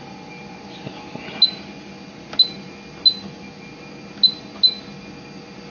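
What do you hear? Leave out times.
Schneider Conext SCP system control panel giving short high key-press beeps as its buttons are pressed to scroll the menus.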